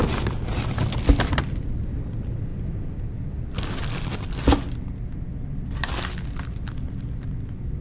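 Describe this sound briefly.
A plastic bread bag and paper grocery bags crinkling in three bursts as the groceries are handled, with a sharp crack in two of them, over a steady low rumble.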